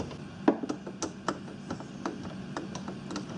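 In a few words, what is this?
hand tools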